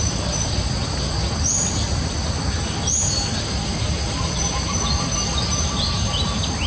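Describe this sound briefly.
Steady high-pitched chorus of insects chirring, with a low rumble beneath and a few brief chirps.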